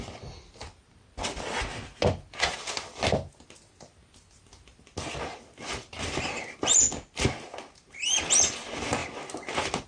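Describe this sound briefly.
Inflatable vinyl dolphin toy squeaking, creaking and rubbing as high-heeled sandals press down on and squash it, in irregular bursts with short high squeals and pauses between. Now and then a heel thuds on the floor.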